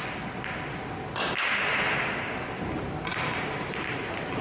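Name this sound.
billiard balls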